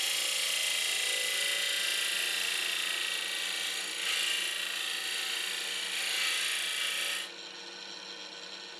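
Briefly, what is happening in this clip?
Oak spinning on a wood lathe and cut with a half-inch spindle gouge: a steady shaving hiss over the lathe's hum.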